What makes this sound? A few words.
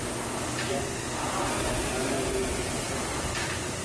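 rowing machine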